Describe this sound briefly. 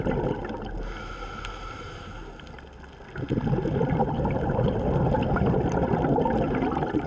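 Scuba diver breathing through a regulator underwater.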